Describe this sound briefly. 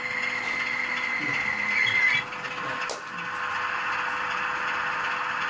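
Model diesel locomotive's DCC sound decoder playing diesel engine sound through its small speaker, a steady hum with a rattle.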